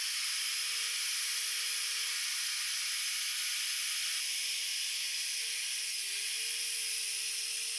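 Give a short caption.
Angle grinder with a wire cup brush running and scrubbing rust off cast iron: a steady motor whine with a scratchy hiss, the pitch dipping briefly several times as the brush is pressed into the metal.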